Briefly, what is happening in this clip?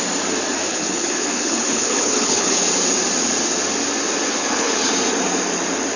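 Class 222 Meridian diesel-electric multiple unit departing and accelerating past at close range, its underfloor diesel engines running under power with a high whine that rises slowly in pitch.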